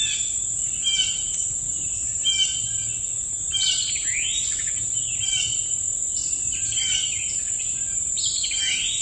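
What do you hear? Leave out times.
Wild birds calling over a steady high-pitched drone of insects.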